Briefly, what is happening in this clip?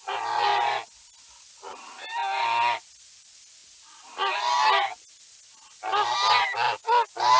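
Goose honking.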